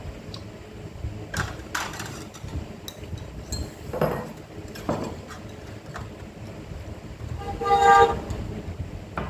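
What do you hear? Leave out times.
Chopsticks clicking and tapping against porcelain rice bowls while eating, in scattered light knocks.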